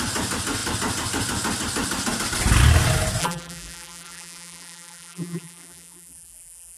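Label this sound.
diesel engine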